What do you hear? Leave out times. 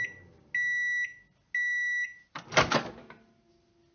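Microwave oven running with a steady hum that winds down as it stops.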